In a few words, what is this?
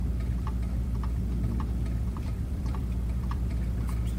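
room tone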